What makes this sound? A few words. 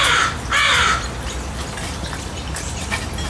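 crow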